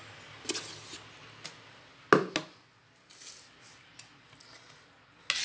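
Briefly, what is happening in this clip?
A spatula scraping and tapping against a metal cake ring and its board while spreading and smoothing chocolate mousse, in irregular short strokes.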